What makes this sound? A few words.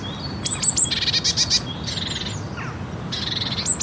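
birds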